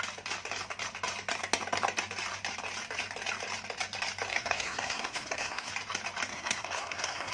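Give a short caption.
Wire hand whisk beating curd, melted butter and sugar in a plastic bowl: a fast, steady run of clicks as the wires strike the bowl.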